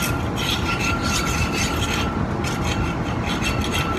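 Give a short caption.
Repeated hand scraping and rubbing strokes on a surface being prepared for paint, over a steady low hum.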